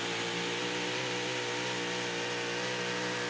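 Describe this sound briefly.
Supercharged engine of a super modified four-wheel-drive pulling truck running hard while it pulls a sled.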